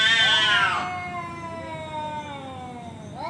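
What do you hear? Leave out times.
Tomcats caterwauling at each other in a fight challenge: drawn-out, wavering yowls over a lower continuous moan.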